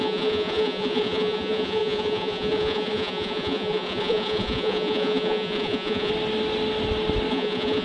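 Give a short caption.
A steady machine hum with a high, even whine running through it, unchanging in pitch and level.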